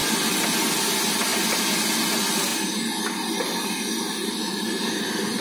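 Hot oil sizzling steadily around battered fritters deep-frying in a large wok.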